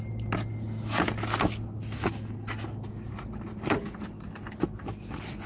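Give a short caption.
Plastic fuse box lid in a Mazda CX-5's engine bay being fitted back on: scattered knocks and several sharp clicks as it is pushed and clipped into place.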